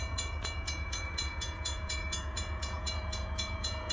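Railroad grade-crossing warning bell ringing in rapid, even strokes, about five a second: the crossing is activated for an approaching train. A low steady rumble runs underneath.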